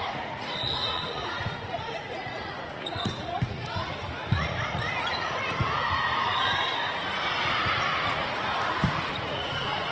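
Volleyball rally in a large gym: the ball is struck with a few sharp smacks, the loudest near the end, over continuous shouting and calling from players and spectators, echoing in the hall.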